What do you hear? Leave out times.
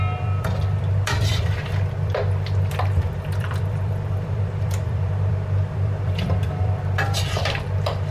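Spatula and metal ladle scraping and clanking against a stainless steel wok while braised duck feet are stirred and scooped out: irregular clinks and scrapes, some ringing briefly, over a steady low hum.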